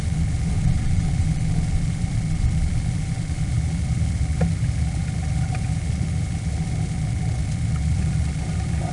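A steady low rumble, like an engine running, with a faint steady high tone over it.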